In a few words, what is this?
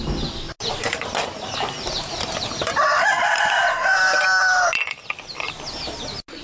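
rooster; shell cracking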